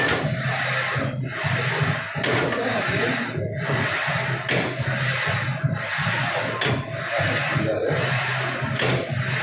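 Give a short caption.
Gym leg exercise machine worked in steady repetitions.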